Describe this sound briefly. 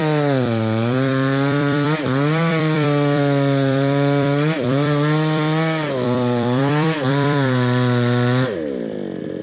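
New West 628 two-stroke chainsaw with a 24-inch bar revving up and cutting into a thick sengon trunk at full throttle. The engine pitch sags again and again as the chain bogs under load in the wood.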